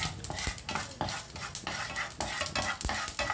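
Wooden spatula stirring and scraping mustard seeds and urad dal around a nonstick frying pan in quick, irregular strokes. A light sizzle runs underneath as the dal roasts in hot oil toward red, and there is a sharp click a little past two and a half seconds in.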